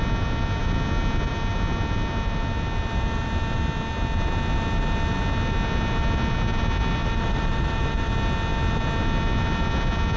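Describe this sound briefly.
Motor and propeller of a Zagi v4 RC flying wing, recorded by its onboard camera in flight: a steady whine of several held tones over a low rushing noise.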